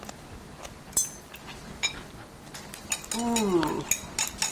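Forks clinking and scraping on plates as two people eat, a scatter of small, sharp clicks. About three and a half seconds in, one of them gives a short hum that falls in pitch.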